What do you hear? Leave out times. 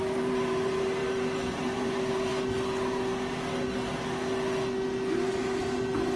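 Femco Durga 25-E CNC turning center running with a steady machine hum and a constant tone while its turret slide is jogged along the axes.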